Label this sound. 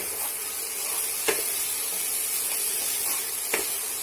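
frying masala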